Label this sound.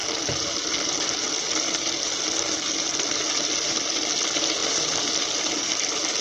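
simmering pot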